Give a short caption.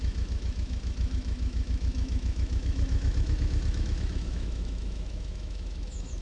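Tractor engine running steadily as it pulls a field roller over newly sown grass, with an even low firing pulse.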